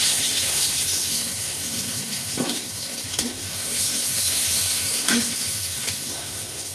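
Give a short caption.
Whole cumin seeds sizzling in hot oil in a pan as a tempering.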